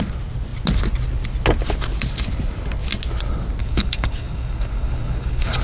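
Plastic wiring-harness connectors being handled and pushed together, giving a series of sharp, irregular clicks and rattles, over a steady low hum.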